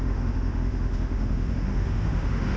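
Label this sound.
motorcycle engine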